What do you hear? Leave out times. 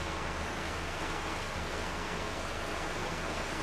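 Scania K230UB bus with its Scania DC9 diesel engine running under way, heard from inside the cabin, over a steady hiss of rain and tyres on a wet road.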